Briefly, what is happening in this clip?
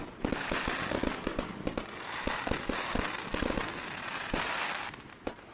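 Fireworks finale.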